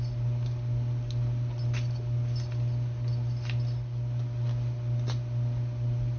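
A steady low hum, with scattered light clicks and ticks of kittens' claws and paws on a hardwood floor and a wand toy as they play.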